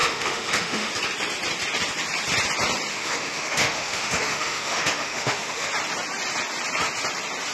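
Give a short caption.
Heavy hailstorm: hailstones clattering thickly on the street and the corrugated roof sheet overhead, a dense crackle of sharp hits over the steady rush of heavy rain.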